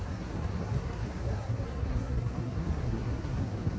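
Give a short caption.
Steady rushing of river water over rocks, a continuous loud noise.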